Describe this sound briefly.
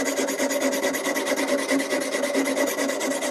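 Diamond whetstone on the guide rod of a Ruixin Pro RX-008 sharpener being worked back and forth along a clamped steak knife blade.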